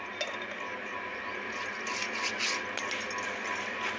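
Hands kneading soft rice-flour dough on a steel plate, with bangles clinking and a couple of light clicks against the metal plate, over a steady hiss.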